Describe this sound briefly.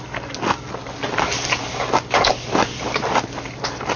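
Chewing a mouthful of oyster bossam wrap (salted napa cabbage leaf with raw oysters, boiled pork, chili, garlic and kimchi filling), with irregular crunches of the cabbage.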